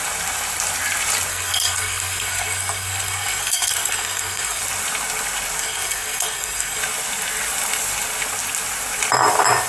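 Chicken livers and chopped onions sizzling in oil in a steel pot. A steel spoon clicks against the pot a few times, then scrapes and knocks louder near the end as it stirs.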